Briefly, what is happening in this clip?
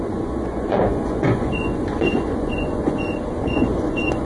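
Short, faint, high-pitched beeps from an A9 weighing indicator during its power-on self-test.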